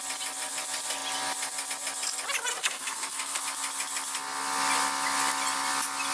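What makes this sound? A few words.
wrench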